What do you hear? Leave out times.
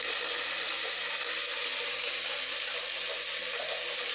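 Chopped potatoes being dropped by hand into an aluminium pressure cooker, with a few soft knocks, over a steady rushing hiss of kitchen noise.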